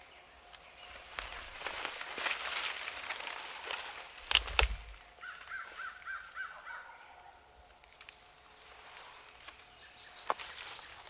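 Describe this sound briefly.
Brush rustling as someone moves through leafy undergrowth.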